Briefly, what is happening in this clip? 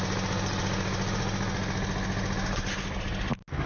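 Small single-cylinder mini bike engine running steadily.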